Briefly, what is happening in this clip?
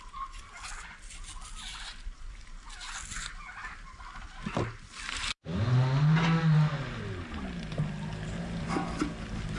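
Water poured from a tall metal jug into a samovar.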